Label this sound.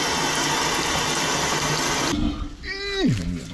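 faucet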